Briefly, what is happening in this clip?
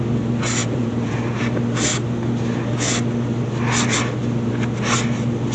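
Sharpie fine-point marker scratching across paper in a series of short pen strokes as letters are written, played backwards.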